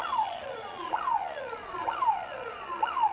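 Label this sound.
siren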